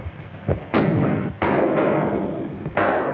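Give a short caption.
Gunfire on an old film soundtrack: a run of sharp shots.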